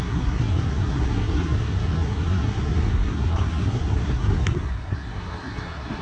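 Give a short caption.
Wind buffeting the microphone as a low, fluctuating rumble over a steady rush of water from a dam's open spillway gates.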